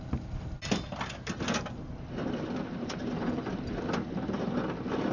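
Knocks and rattles of gear being handled on the bow deck of an aluminium tinny, a quick cluster about half a second in and a couple of single knocks later. Under them runs a steady motor hum.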